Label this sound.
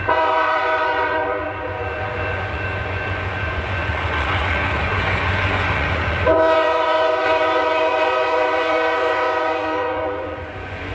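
diesel locomotive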